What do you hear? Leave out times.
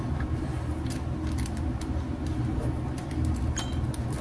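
Small scattered clicks and rattles from handling a Sony camcorder and its micro-HDMI cable plug, over a low steady hum.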